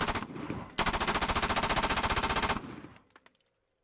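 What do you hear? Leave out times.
Short-barrelled AR-15 firing full auto.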